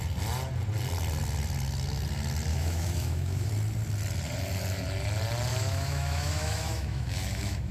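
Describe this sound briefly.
Several demolition-derby compact cars with their engines revving up and down over a steady low drone, with a few knocks from cars hitting each other.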